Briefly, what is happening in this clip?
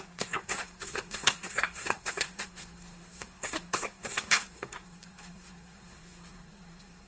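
A deck of cards being shuffled by hand.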